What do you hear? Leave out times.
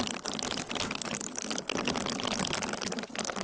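Continuous dense crackling made of many tiny clicks, steady in level, with no voice or tune.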